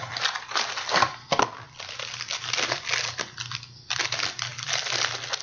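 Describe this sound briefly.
Plastic wrapper of a pack of butter cookies crinkling and crackling as it is handled and worked open.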